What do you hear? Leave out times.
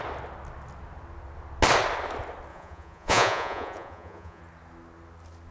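Six single shots from a Phoenix Arms HP22A .22 LR pistol, each a sharp crack with a short fading tail.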